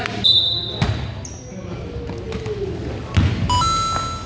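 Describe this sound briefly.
A basketball bouncing on a gym floor in repeated sharp strokes, with short high squeaks of sneakers and players' voices echoing in the large hall.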